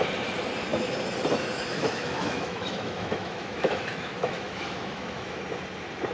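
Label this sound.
passenger train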